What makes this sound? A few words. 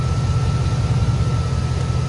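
impact wrench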